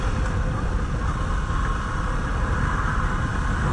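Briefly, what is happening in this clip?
Yamaha MT-07 parallel-twin motorcycle engine running under way, with heavy wind noise on the microphone.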